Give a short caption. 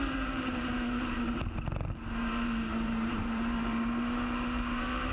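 Honda Hornet motorcycle engine in a Formula Predator's single-seater, heard onboard at high revs. Its pitch slides down and climbs back up several times, with abrupt steps at the gear changes.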